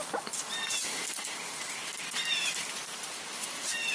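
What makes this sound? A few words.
chicken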